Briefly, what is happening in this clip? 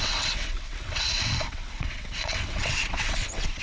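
Irregular knocks, scuffs and rustling as a person climbs into an inflatable boat and settles in, a few short noisy bursts among them, over a steady low rumble.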